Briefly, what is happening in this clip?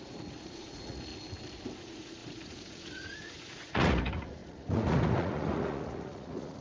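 Heavy rain pouring steadily, with thunder.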